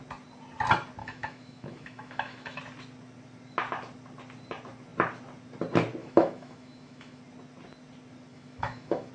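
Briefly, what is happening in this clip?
Handling noise at a work mat: irregular knocks and light metallic clicks as a soldering iron, its cord and a metal-cased battery are moved and set down on a rubber repair mat, a few sharper knocks standing out. A steady faint hum runs underneath.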